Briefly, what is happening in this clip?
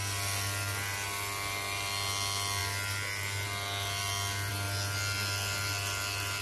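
Electric hair clippers buzzing steadily while trimming chin and neck stubble.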